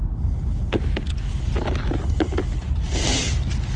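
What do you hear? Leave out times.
Knife cutting a shad into bait on a plastic cutting board: repeated scraping strokes and sharp clicks of the blade on the board, over a steady low rumble.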